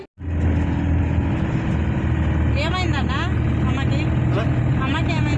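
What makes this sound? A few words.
van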